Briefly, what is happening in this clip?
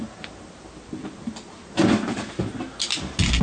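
Cardboard boxes of trading cards being handled and set down.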